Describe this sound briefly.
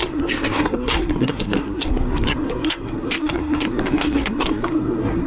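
Close-up eating sounds of raw oysters being slurped from the shell and sushi rolls being bitten and chewed, a steady stream of small wet clicks and smacks. A steady hum runs underneath.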